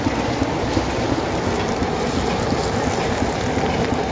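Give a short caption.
Class 33 diesel locomotive with its Sulzer eight-cylinder engine hauling a passenger train into a station. It grows steadily louder as it draws near.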